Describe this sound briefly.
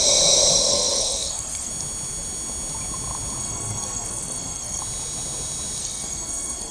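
A scuba diver breathing slowly through a regulator underwater.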